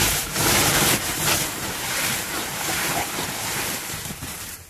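A woven plastic sack rustling and crinkling as hands handle and fold it, loudest in the first second and a half.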